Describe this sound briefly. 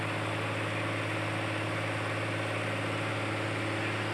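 Boat engine running at a steady speed while underway: a constant low drone with a steady rushing hiss over it.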